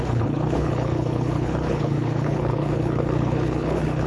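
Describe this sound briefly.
1985 Suzuki four-wheeler's engine running steadily.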